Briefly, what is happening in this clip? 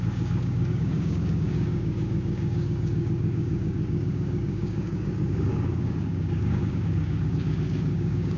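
Chevrolet Silverado pickup's engine and exhaust rumbling as the truck crawls along a rough dirt trail.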